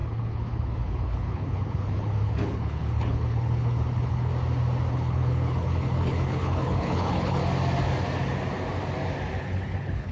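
Kiya 141 two-car diesel inspection train pulling away from the platform, its diesel engines running with a steady low drone. Two sharp clicks come about two and a half seconds in. The sound swells as the cars pass and fades near the end as the last car clears.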